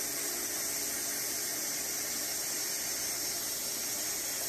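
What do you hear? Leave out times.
Wood-Mizer LX250 bandsaw mill running steadily on its electric motor, its blade sawing through a large horse chestnut log to take off the first slabs.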